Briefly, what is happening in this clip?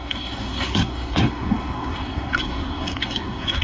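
Bell peppers being handled in a wooden bowl and set down on a wooden board: soft knocks and rubbing.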